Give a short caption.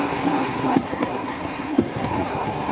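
Motorodillo, a homemade rail cart powered by a motorcycle engine, running along the railway track: a steady engine drone mixed with the rolling noise of its wheels on the rails, with a few brief knocks.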